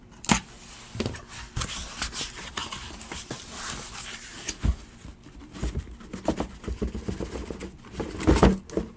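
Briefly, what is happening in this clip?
Sealed Panini Dominion basketball card boxes being handled and opened: wrapping crinkling and tearing, cardboard scraping, and many sharp knocks as boxes are moved and set down on the table.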